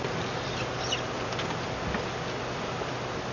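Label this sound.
wind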